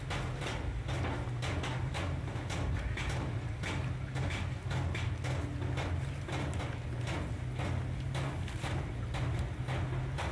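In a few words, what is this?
dog lapping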